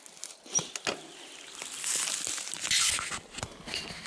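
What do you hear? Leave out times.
Handling noise of an action camera: rustling and scraping as fingers and clothing rub close to the microphone.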